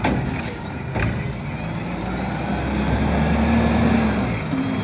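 Garbage truck's diesel engine running at the curb and revving up as it works its hydraulics to lift and empty a wheeled trash cart, with a couple of clanks in the first second or so.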